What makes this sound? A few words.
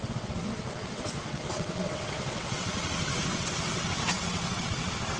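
ambience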